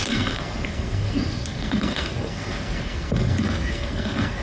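Crunching and chewing of dry, hard water crackers, with irregular crisp crackles a few times in a few seconds.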